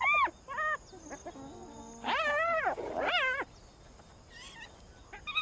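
Spotted hyena cub squealing and whining: a series of short high-pitched calls, each rising then falling, the two longest in the middle.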